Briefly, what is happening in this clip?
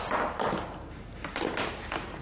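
A few short clicks and knocks from handling a plunge router and plugging in its power cord. The router's motor is not running.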